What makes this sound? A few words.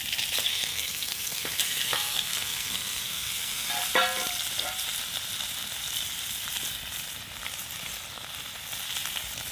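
sizzle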